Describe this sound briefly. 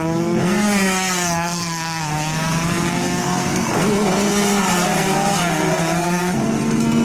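Tuned 130 cc Yamaha F1ZR two-stroke racing motorcycles running at full throttle, their engine pitch repeatedly climbing and dropping as they rev through the gears.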